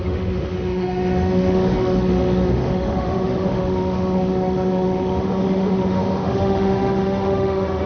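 Claas self-propelled forage harvester chopping standing corn at close range, blended with the engine of the tractor running alongside: a steady, unbroken machine drone with a held hum.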